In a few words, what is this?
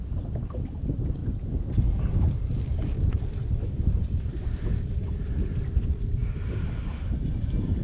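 wind and water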